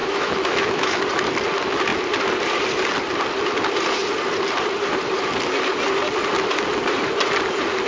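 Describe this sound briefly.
Riding noise picked up by a camera mounted on a road bicycle rolling along a concrete road: a steady rush of tyres and wind with a constant hum, and scattered sharp clicks.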